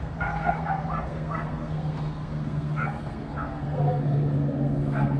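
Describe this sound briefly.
A dog barking over and over in short, high yaps, over a steady low hum.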